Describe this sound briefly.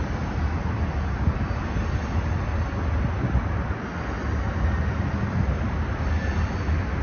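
Freight train rolling across a rail bridge: a steady low rumble of wheels on the rails, without a break.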